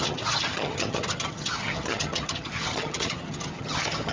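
A run of light, sharp clicks and taps, several a second at an uneven pace, over a faint steady background.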